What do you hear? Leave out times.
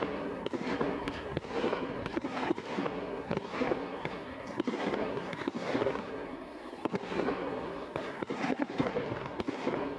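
Fireworks display.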